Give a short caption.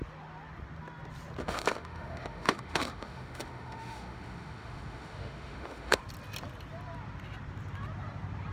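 Sharp knocks and slaps while a just-caught bluegill is handled on the line over a plastic tackle box.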